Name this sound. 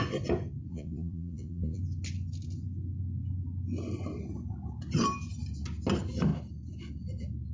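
jigsaw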